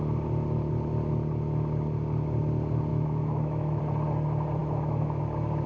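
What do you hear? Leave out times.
Outboard motor running at planing speed, pushing a small fishing boat, with rushing water from the wake.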